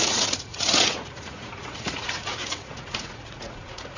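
A wire being yanked and dragged across a desk: two quick scraping swishes in the first second, then faint clicks and rustles as it is pulled along.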